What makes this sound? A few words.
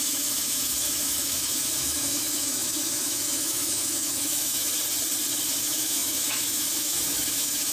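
faucet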